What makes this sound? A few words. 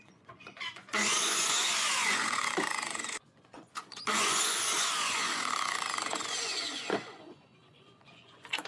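miter saw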